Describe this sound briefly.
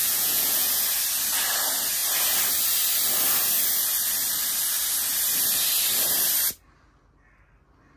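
Gravity-feed air spray gun hissing steadily as it sprays paint.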